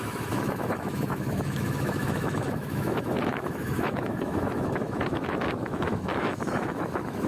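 Royal Enfield Classic 350's single-cylinder engine running at low speed, with wind noise on the microphone. From about two and a half seconds in, a spell of short crackles and knocks rides over the engine for several seconds.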